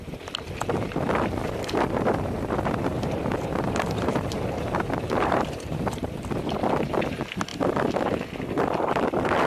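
Mountain bike descending a rocky dirt singletrack: wind rushing over the microphone and tyres rolling over stones and dirt, with frequent sharp knocks and rattles as the bike jolts over rocks.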